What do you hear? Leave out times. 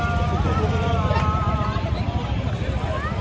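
The Islamic call to prayer from a nearby mosque.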